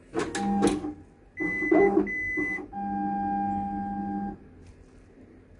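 Konica Minolta bizhub 363 copier starting up at the end of its warm-up: two mechanical clunks, then short whirring tones and a steady motor hum of about a second and a half that stops as the machine comes ready.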